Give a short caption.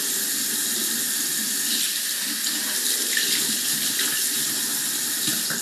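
Kitchen faucet running, its stream splashing over a whole tilapia and into a stainless steel sink as the fish is rinsed by hand.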